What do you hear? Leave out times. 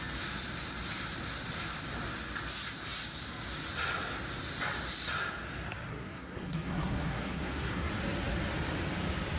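Fiber laser cutting head cutting stainless steel sheet.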